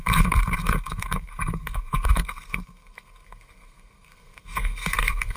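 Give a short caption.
Mountain bike rattling over a rough dirt trail at speed, with many sharp clicks and knocks from the bike and wind rushing on the microphone.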